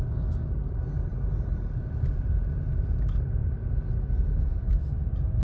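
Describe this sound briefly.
Steady low rumble of a car driving, heard from inside the cabin: road and engine noise.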